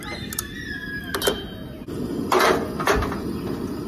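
A Coleman two-burner propane camp stove's burner, just lit, burning with a steady low rush that grows stronger about two seconds in. Sharp metal clanks and clicks come as a stainless steel kettle is handled and set on the stove's grate.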